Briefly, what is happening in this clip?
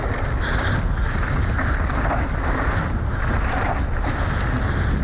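Wind rushing over the microphone of a mountain biker's action camera, over the steady rumble of knobby tyres rolling fast on dirt and across wooden plank features.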